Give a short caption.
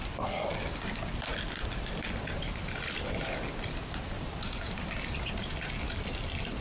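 Mostly quiet room.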